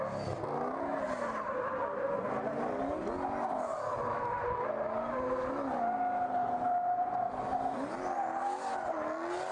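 Drift car sliding sideways, its engine revving up and down with the throttle while the rear tyres squeal and skid; about two-thirds of the way through the revs are held at one steady pitch for about a second.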